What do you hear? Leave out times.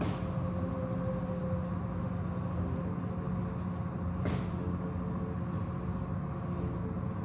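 Automatic car-wash tunnel heard from inside a car: steady hum of the wash machinery with water and foam spraying against the car.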